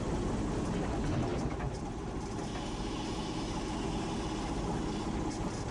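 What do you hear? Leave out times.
Loader tractor engine running, heard from the operator's seat.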